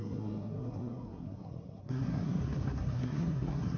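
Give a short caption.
Coolster mini Jeep's 125cc engine driving up to and past.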